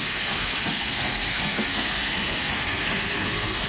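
Steam locomotive hauling its coaches past at walking pace: a loud, steady hiss of steam over the low rumble of the rolling train.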